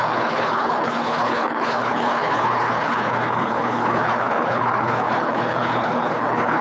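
Distant city road traffic: a steady wash of passing cars that swells a little about four seconds in, over a low hum.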